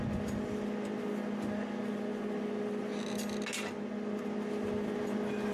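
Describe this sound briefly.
Steel bracket pieces knocking a few times as they are set in place.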